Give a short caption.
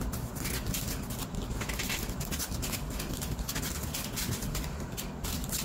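Small plastic zip-lock bags of diamond-painting drills being picked up, shuffled and set down: faint, irregular crinkling and rustling of thin plastic with small clicks, going on throughout.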